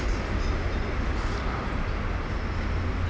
Paul-Thiede Ufer, Mitte, Berlin, Germany - black waters
construction works behind me and across the river Spree at S-Bahn station Jannowitzbrücke, red brick walls twinkle as sun reflects with filigree river waves pattern, spoken words
Sonopoetic paths Berlin